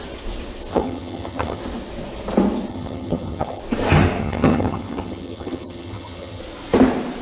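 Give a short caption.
A series of about six irregular knocks and clatters.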